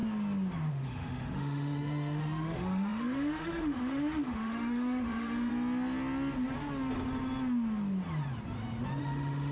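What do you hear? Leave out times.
Autobianchi A112 race car's four-cylinder engine heard from inside the cabin, revving hard and falling back again and again through the gears. At several points it gives a quick run of short rev blips.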